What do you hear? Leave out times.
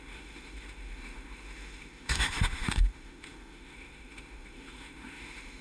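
Kayak paddling: faint paddle strokes and water splashing and lapping at the hull.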